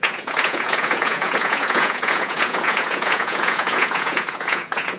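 A small seated audience clapping, a dense patter of hand claps that stops just before the end.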